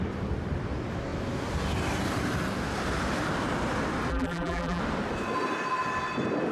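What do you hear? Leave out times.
Electric trams running on street rails amid road traffic.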